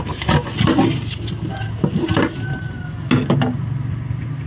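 Scissors snipping through kraft pattern paper: a quick run of sharp snips in the first second or so, then a few more. A single loud, sharp knock a little past three seconds in, as the scissors are set down on the wooden table.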